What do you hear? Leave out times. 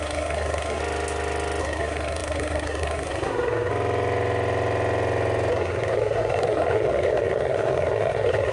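Waterpik Aquarius Professional water flosser running at a high pressure setting: a steady pump-motor hum with the hiss of its water jet spraying into a sink.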